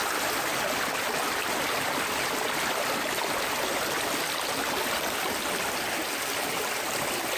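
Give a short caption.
Shallow mountain stream running over rocks: a steady rush and splash of water.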